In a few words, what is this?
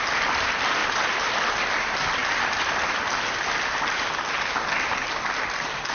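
audience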